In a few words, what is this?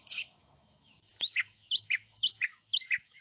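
shrike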